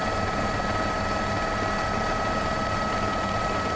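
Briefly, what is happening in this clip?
Helicopter heard from on board, running steadily: a constant low engine and rotor drone under a steady high turbine whine made of several unchanging tones.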